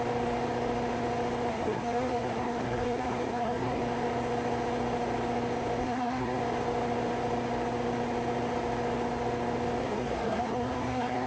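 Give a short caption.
Steady machine hum with several constant tones, unchanging in pitch and level.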